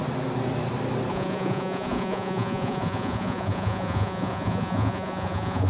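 A steady low engine drone, growing a little stronger about halfway through.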